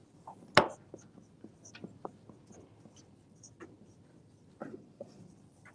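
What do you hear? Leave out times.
Red marker writing on a white board surface: faint scratching and light taps as the strokes go down.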